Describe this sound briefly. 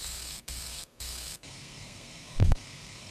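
Old-TV static: about six short bursts of hiss with faint hiss between them.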